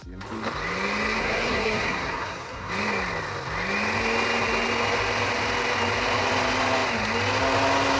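Oster blender's motor grinding pieces of bread into crumbs in its glass jar. A couple of clicks, then the motor speeds up about half a second in, slows and picks up again around two and a half seconds in, runs steady, and winds down at the end.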